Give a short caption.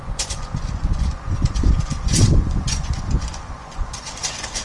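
Tools and hardware being rummaged through in a plastic tool case.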